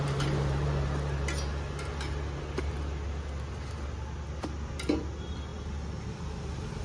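Cooking utensils clinking sharply against a griddle pan a few times, over a steady low hum.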